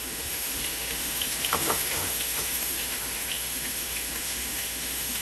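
Chopped onion and tomato sizzling in hot olive oil in a pot on the stove: a steady frying hiss with fine crackles, the first stage of cooking down a tomato sauce base. There is a brief clatter about one and a half seconds in.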